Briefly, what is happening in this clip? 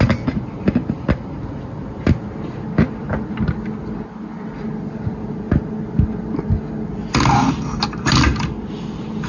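Plastic Lego bricks clicking, tapping and scraping in irregular bursts as parts of a Lego airliner model are handled, pulled apart and pressed back together.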